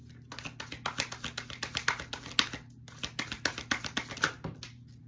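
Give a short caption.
A tarot deck being shuffled by hand.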